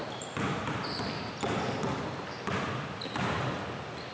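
Basketball dribbled on a hardwood gym floor, bouncing about once a second and echoing in the hall, with a few short high squeaks of sneakers.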